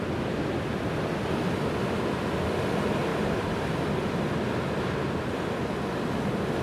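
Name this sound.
sea waves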